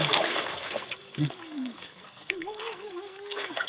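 Muddy shallow water splashing and sloshing as a bamboo polo fish trap is worked down into it, dying away after about a second. Then a voice with long, wavering held notes.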